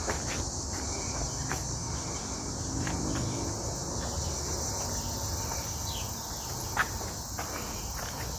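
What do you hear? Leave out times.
Steady high-pitched insect chorus, with footsteps on pavement and a few light clicks.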